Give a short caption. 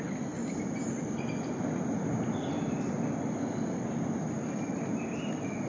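Rainforest ambience: one insect holds a steady, high-pitched drone throughout, with many short bird chirps scattered over it, all above a constant low rushing noise.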